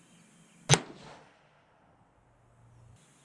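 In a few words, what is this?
rifle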